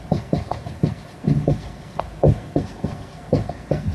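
Marker pen writing on a whiteboard: a string of faint, short squeaks and taps from the strokes, the strongest about two and a half seconds in.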